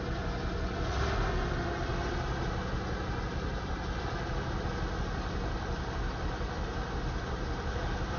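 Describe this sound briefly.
Ural 375D army truck's ZIL V8 petrol engine running at a steady idle.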